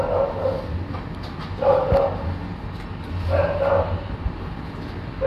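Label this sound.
dog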